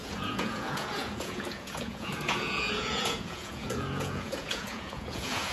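Young pigs eating wet mash at a round feeder: steady wet chewing and slurping with many small clicks, and short grunts here and there.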